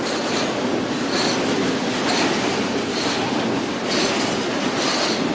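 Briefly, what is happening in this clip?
BNSF double-stack intermodal freight cars rolling past: a steady rumble of steel wheels on rail with regular clicks as the wheels cross rail joints.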